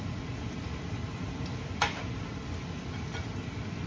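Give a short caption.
Steady low hum of a kitchen range-hood exhaust fan running over the stove.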